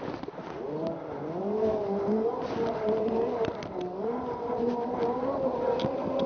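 Segway's electric drive whining while riding off-road, its pitch rising and falling with speed, with scattered knocks and rattles from bumps in the ground.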